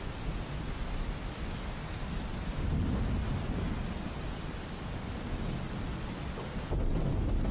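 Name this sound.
thunderstorm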